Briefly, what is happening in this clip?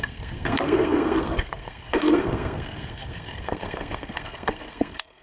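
Mountain bike rolling fast along a forest trail and over a wooden boardwalk: a rough rolling rumble with frequent rattles and clicks from the tyres and bike.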